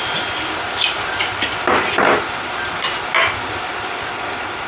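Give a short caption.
Irregular light clicks and clinks of kitchen utensils.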